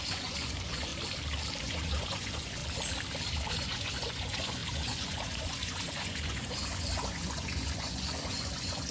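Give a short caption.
Water trickling steadily into a garden pond.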